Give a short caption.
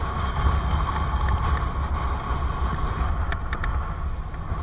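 Wind rushing over a helmet-mounted camera microphone on a moving bicycle.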